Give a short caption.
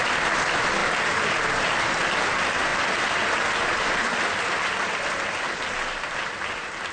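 Concert audience applauding, a dense steady clapping that gradually fades away.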